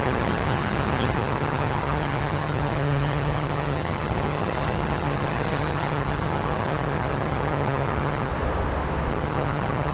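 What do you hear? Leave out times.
Steady city road traffic: a constant low rumble of engines and tyres that swells louder several times as vehicles pass.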